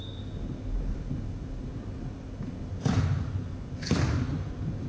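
Volleyball being struck twice, about a second apart: two sharp smacks that echo in a large gym hall.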